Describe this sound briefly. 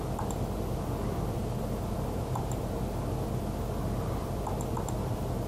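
Computer mouse clicking.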